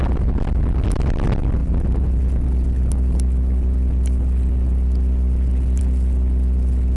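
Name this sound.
boat engine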